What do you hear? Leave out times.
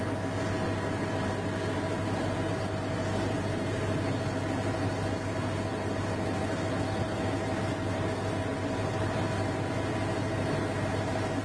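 Helicopter engine and rotor noise heard from on board, steady and unbroken, with a deep drone and a constant whine above it.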